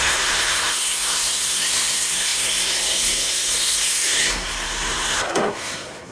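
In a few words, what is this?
angle grinder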